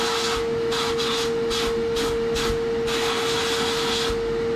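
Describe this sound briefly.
Sandblasting cabinet in use: the blast gun hisses in bursts as media is blasted over a small finned part, over a steady motor hum.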